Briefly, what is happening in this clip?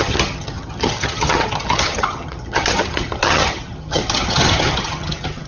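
Irregular crinkling and crackling, with many small clicks, from a packet of potato chips being handled and the chips eaten by monkeys.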